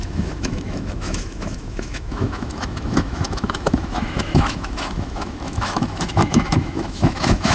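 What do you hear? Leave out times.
Irregular plastic clicks, knocks and rubbing as a hand works at the cabin filter housing under a car's dashboard, fitting the new cabin filter.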